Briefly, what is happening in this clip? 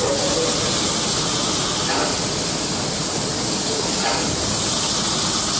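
LMS Coronation Class steam locomotive 46233 standing with steam hissing steadily, with three short clanks at intervals.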